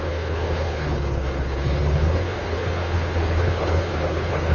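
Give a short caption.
Highway HHF truck-mounted pressure digger drilling: its engine runs steadily under load. A higher tone swings down and back up in pitch several times as the drill works.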